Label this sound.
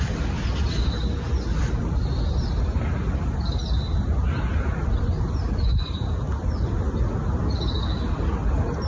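bird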